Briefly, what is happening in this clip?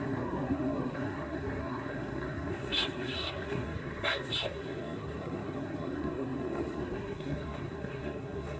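Badminton hall ambience: a steady murmur of crowd and voices, broken by scattered sharp hits and short squeaks of the kind made by shuttle strikes and court shoes.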